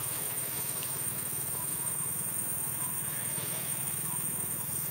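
Steady outdoor background: a thin, high, unchanging whine over a low hum, with a faint short chirp repeating about once a second.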